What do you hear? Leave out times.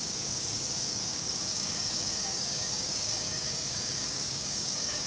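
Cicadas shrilling in a steady, high drone over faint street murmur and passers-by's voices.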